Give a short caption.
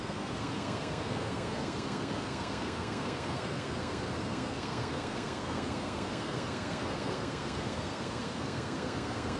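Fast-flowing river water rushing steadily, an even unbroken rush of current.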